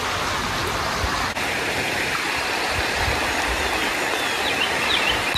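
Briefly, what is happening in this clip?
Beaver Dam Creek's shallow water running over rock ledges: a steady rush of flowing water.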